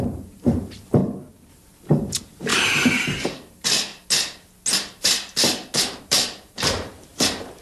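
Repeated pounding knocks of a rod driven down into a bucket, mashing pig brains into a soup. The strokes come about every half second at first, then quicken to about three a second after a brief rushing noise about three seconds in.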